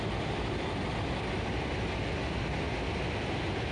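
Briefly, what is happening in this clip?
A large railway track maintenance machine, a ballast cleaning machine, working on the line: loud, steady engine and machinery noise.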